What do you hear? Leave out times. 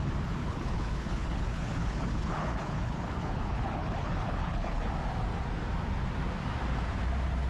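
Road traffic on a busy city street: a steady low rumble of car and motorcycle engines and tyres.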